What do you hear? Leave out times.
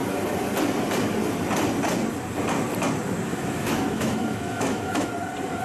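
Ohmi Railway 100-series electric train (set 104F) pulling away from the platform, its wheels clacking over the rail joints in quick pairs over a steady running rumble.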